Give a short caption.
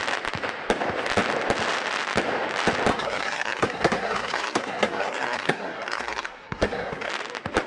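Firework battery firing.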